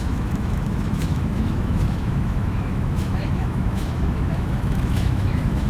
Sitting in the grass at Acacia Park, cars and normal human interaction can be heard. Recorded with ZOOM H4N Pro with a dead cat.